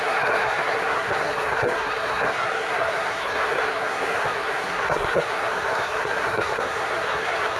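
Steady rushing water noise around a pool, with a few faint short splashes as a pig swims.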